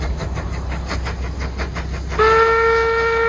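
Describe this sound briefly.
Steam-hauled passenger train passing, former Commonwealth Railways NM-class locomotive NM25 at its head: a steady low rumble with carriage wheels clicking over rail joints.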